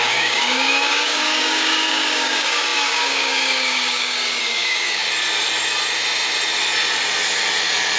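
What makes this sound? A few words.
miter saw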